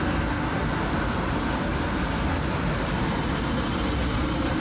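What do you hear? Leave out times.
Norton cylindrical grinder running, its 30-inch wheel grinding a metal roll with coolant flowing.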